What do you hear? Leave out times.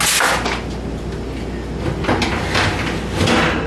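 Kitchen clatter at an open oven.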